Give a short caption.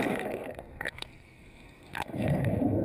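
Water splashing and sloshing in irregular bursts.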